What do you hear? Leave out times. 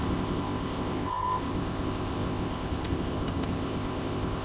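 Steady road and engine noise inside a car cabin while driving.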